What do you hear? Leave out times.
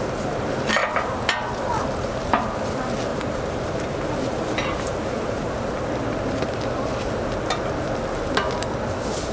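Burger patties sizzling on a flat-top griddle, a steady hiss.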